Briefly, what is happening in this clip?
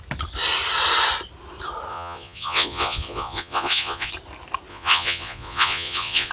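A person chewing and crunching grilled fish and fresh lettuce: many short, sharp crunches and mouth clicks in an uneven rhythm.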